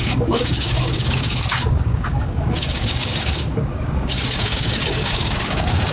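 Hand rubbing paint onto a styrofoam board: scratchy swishing strokes in several stretches with short pauses between, over a low steady hum.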